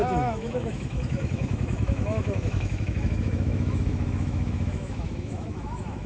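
A small engine running with a fast, even beat, fading toward the end, after a brief voice at the start.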